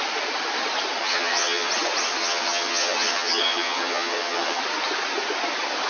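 Eurasian wren singing a short phrase of about eight repeated high notes, about four a second, ending in a brief lower note, over a steady background hiss.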